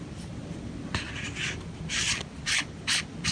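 Tailcap of a WOWTAC A1 aluminium flashlight being unscrewed by hand, its threads rasping in about six short, faint strokes, with a sharp click near the end.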